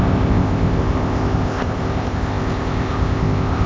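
Steady road and engine noise heard inside a moving car's cabin, with a strong deep rumble. A faint click comes about two seconds in.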